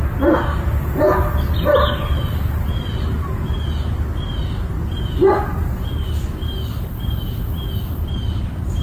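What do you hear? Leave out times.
A dog barking.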